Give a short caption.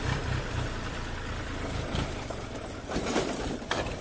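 Tractor engine idling steadily.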